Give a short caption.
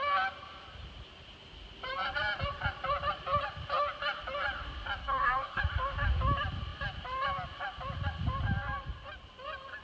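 A flock of geese honking, many calls overlapping without a break.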